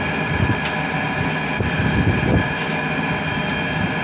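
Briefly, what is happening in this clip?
Pillar drill press running, its twist drill cutting into a metal plate as the bit is fed down by the hand lever: a steady motor whine under a harsh cutting noise with scattered knocks.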